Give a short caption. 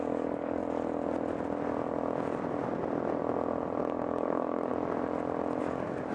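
Engine of a handlebar-steered off-road machine running at a steady cruising speed on the highway, with wind and road noise over it. The engine note holds even.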